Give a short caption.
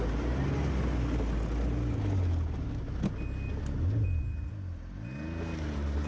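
Snowmobile engine running under way.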